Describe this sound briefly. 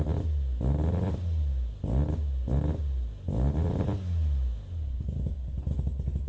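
Mazda RX-7 FC's 13B rotary engine idling with a steady, choppy pulse through a custom 3-inch stainless exhaust with a Vibrant resonator and muffler.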